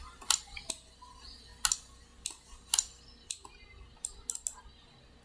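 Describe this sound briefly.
Computer mouse clicks and keyboard keystrokes: about a dozen sharp, separate clicks at uneven intervals.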